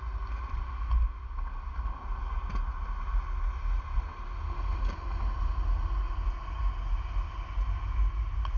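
Wind buffeting the microphone while rolling along a concrete path on inline skates, with a steady hum and a few light clicks under the rumble.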